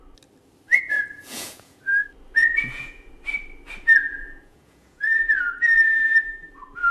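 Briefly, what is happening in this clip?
A man whistling a phrase of short notes and slides, rising and falling like speech: a mock 'whistled language' insult, taken by its hearer as being about his mother.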